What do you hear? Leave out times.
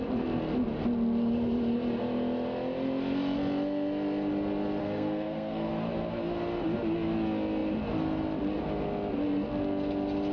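Porsche 911 race car's 3.8-litre flat-six heard from inside the cabin, pulling hard through the gears.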